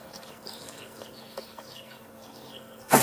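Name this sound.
gunshot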